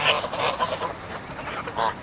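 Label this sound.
goose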